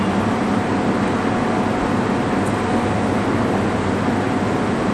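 Steady, even hiss of room background noise, with no distinct events.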